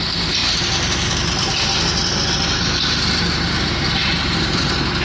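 Three-roll plate bending machine running as it rolls a mild steel plate: a steady drone of motor and gearing, with a short high-pitched sound from the rollers and plate coming back about once a second.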